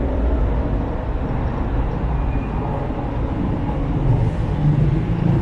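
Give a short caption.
Road traffic: a steady low rumble of vehicles.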